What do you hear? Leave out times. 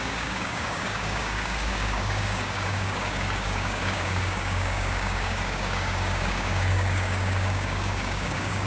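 Fountain jets splashing into a stone basin: a steady rush of falling water.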